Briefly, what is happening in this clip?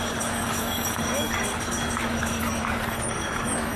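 Busy city street: car traffic and the chatter of people around, at a steady level.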